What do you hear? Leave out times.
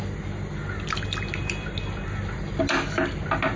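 Rasam poured from a steel ladle into a bowl of rice, liquid splashing and dripping, with a few short clinks of the ladle against the bowl. A steady low hum runs underneath.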